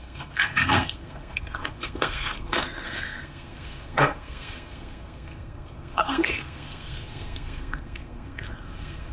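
Make-up brush and face-paint supplies handled close to the microphone: scattered soft clicks and crackles, the sharpest a single click about halfway through.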